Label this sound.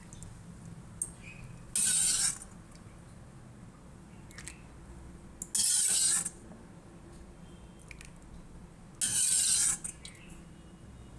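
spoon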